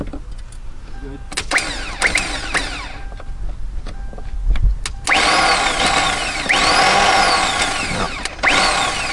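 The starter motor of a 2003 Mercury Grand Marquis, jumped at the starter with a screwdriver, spinning up and winding down with a snap at each contact: a few short spins, then three longer ones. It whirs freely without turning the engine, because the Bendix drive is not pushing out to engage, which points to a failed starter.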